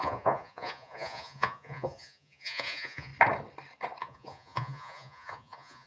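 Paper rustling and soft handling knocks as a picture book's pages are turned and pressed flat by hand, in irregular bursts.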